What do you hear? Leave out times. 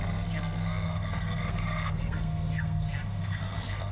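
Corded electric hair clipper humming steadily as it trims a beard along the jaw and neck.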